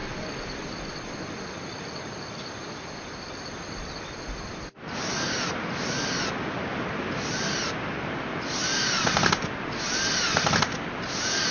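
A hand saw cutting a pine plank: six back-and-forth strokes about a second apart, each with a rising-and-falling squeal from the blade. Before them there is only a steady quiet background.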